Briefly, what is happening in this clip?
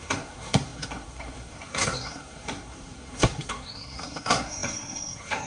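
A young Russian canary hopping between the perches of a small wire cage.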